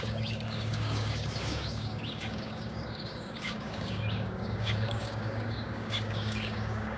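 Songbirds chirping and singing in quick, overlapping short calls, over a steady low hum.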